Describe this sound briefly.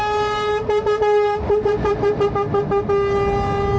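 Heavy trucks and cars passing on a road, with engine and tyre noise.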